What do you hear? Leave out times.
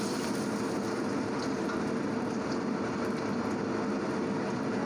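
Kitchen range hood fan running with a steady hum, over the sizzle of meat frying in a pan.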